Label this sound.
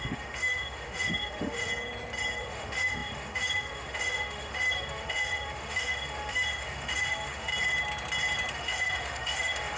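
diesel locomotive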